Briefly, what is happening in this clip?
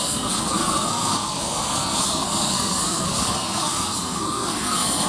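Propane roofing torch burning steadily with a rushing roar, its flame heating the underside of a roll of torch-down modified bitumen membrane as the roll is laid.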